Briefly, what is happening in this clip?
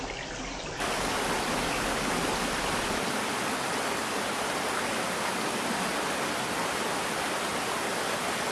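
Mountain stream water rushing down a narrow rock chute and over small cascades, a steady rush of white water.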